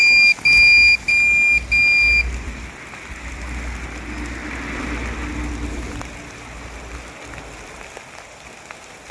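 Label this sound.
robotic lawn mower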